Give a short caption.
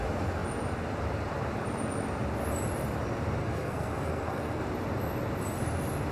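Steady background traffic noise from surrounding city streets.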